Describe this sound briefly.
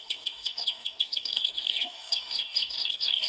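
Ciblek alang-alang, a prinia, singing vigorously in a fast, unbroken stream of high, rapidly repeated chirps.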